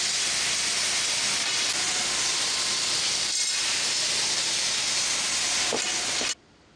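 Steady hissing running noise of a steel pipe production line, with a few short metallic clicks, that cuts off abruptly near the end.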